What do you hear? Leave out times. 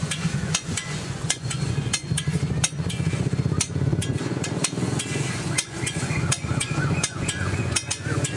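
Metal spatula clanking and scraping on a large flat iron griddle as a heap of egg fried rice is chopped and tossed.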